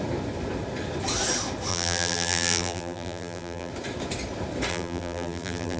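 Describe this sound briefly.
Wind-driven corn mill machinery running: the wooden gearing and millstones make a steady rumbling clatter with scattered clicks.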